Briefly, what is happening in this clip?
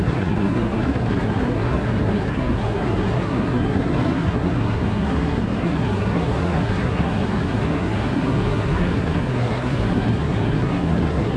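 Open-wheel formula race car's engine running under way on track.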